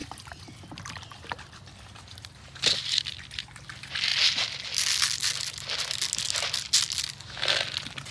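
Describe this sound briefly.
Waterfowl feeding at dishes of feed and water, heard as irregular bursts of rustling and splashing, about six of them, with scattered small clicks.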